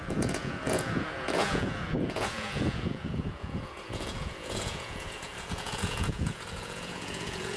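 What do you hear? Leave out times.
1999 Suzuki RM125 two-stroke dirt bike engine being ridden hard, its pitch climbing again and again as it revs through the gears into the power band.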